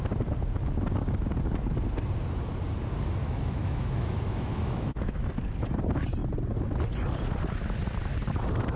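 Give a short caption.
Boat running at speed: a steady outboard engine drone under heavy wind buffeting on the microphone.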